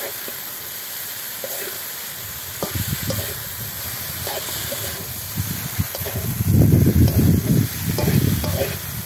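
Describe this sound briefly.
Boiled chowmein noodles sizzling in hot oil in a kadai while a metal spatula stir-fries them, its short strokes scraping and tossing against the pan.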